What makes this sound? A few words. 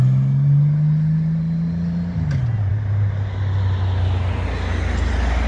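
motorcycle engine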